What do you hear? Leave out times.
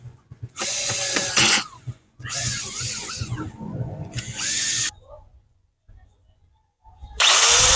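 Cordless drill-driver driving screws in four short bursts.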